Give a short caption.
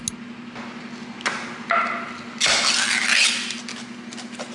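A Spam can's metal pull-tab lid being opened. A couple of sharp clicks and a tap come first.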